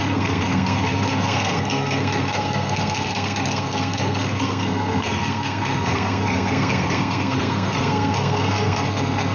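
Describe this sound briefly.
Electric meat grinder running steadily, its motor humming and its auger turning in a cast-metal hopper, with a continuous fine rattling and clicking.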